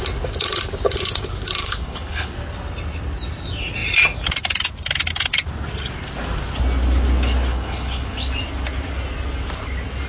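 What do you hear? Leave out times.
Metal tools and parts clinking and knocking during hand work on a motorcycle.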